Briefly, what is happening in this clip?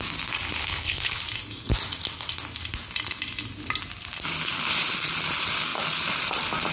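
Chopped onions and green chillies sizzling in hot oil in a steel pot.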